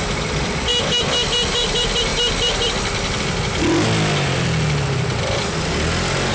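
Several small mopeds running close by, loud throughout. A rapid run of about ten short beeps comes about half a second in, and from about halfway the engines rev up and down as the bikes move off.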